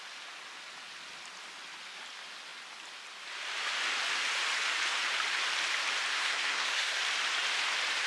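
Steady rush of flowing water, like a mountain stream, growing louder about three and a half seconds in and then holding steady.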